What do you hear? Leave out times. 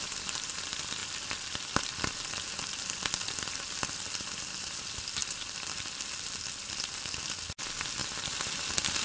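Raw chicken pieces sizzling and crackling in hot tomato-and-onion masala in a cooking pot.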